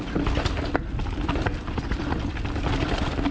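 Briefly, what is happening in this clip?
Mountain bike rolling down a rocky dirt trail: knobby tyres crunching over dirt and stone, with frequent knocks and rattles from the bike over the rough ground. A steady hum runs underneath.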